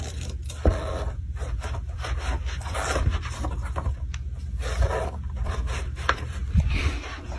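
Soft, irregular shuffling footsteps of Crocs clogs on carpet, with faint scrapes and rustles.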